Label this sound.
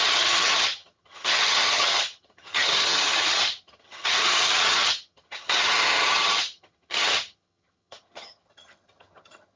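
impact wrench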